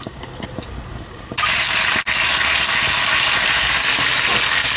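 Soy-sauce-marinated chicken pieces sizzling in hot oil in a frying pan. The sizzle starts abruptly about a second in and stays steady; before it there are only a few faint clicks.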